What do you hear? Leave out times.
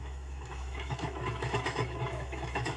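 IHI tracked excavator's diesel engine running steadily, with clanking and rattling from the working arm and bucket as it handles soil.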